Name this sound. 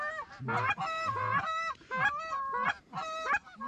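goose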